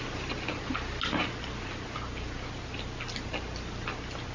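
Close-miked chewing of a mouthful of chicken burrito: faint scattered wet mouth clicks, with one sharper click about a second in.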